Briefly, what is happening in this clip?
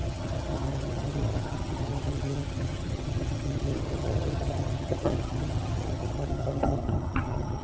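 A steel pot of broth boiling hard with the lid off, a steady bubbling, with a few light knocks of chopsticks against the pot.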